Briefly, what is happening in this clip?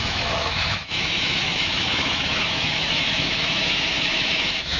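Pandan Bandsaw36 band sawmill cutting through a mahogany log: a steady, loud hiss of the blade in the wood over the low rumble of the running machine.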